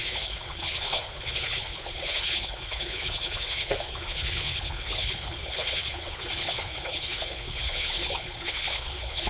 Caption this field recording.
a stream exiting a bog softly babbles as insects chatter and frogs gulp and clatter